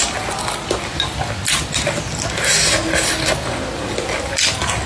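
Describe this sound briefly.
Wooden chopsticks clicking and scraping against a ceramic bowl in many short, irregular taps, mixed with close-up chewing.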